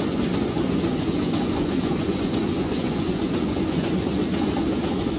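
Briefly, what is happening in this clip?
Rotary milking parlour running: a steady mechanical rumble and clatter as the platform turns, with the milking equipment working.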